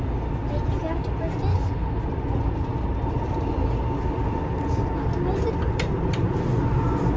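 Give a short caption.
Running noise inside a moving AREX Express train: a steady low rumble with a thin steady hum above it and scattered small clicks and knocks.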